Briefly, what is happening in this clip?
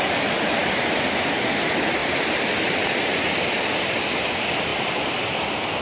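Mountain river rushing over boulders in white-water rapids.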